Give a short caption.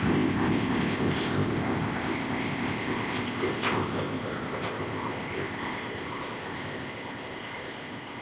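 Freight cars of a mixed freight train rolling past.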